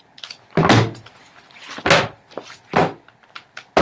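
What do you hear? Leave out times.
Glossy magazines handled on a wooden surface.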